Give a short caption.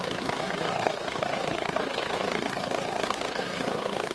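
Turbine helicopter running steadily, a constant rush of engine and rotor noise with a thin, high turbine whine over it.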